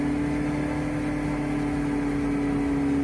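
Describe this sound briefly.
Electric bumper winch on a Suzuki Katana 4x4 reeling in its taut line under load. It makes a steady whine that wavers slightly in pitch as it slowly hauls the vehicle forward.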